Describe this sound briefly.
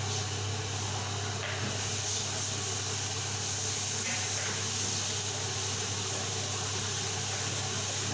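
Kitchen range hood fan running steadily with a low hum, with a few faint knocks of kitchenware.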